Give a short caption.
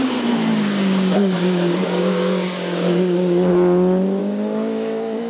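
BMW E30 M3 hillclimb race car revving hard, its engine note climbing and dropping several times as it accelerates and lifts through the bends.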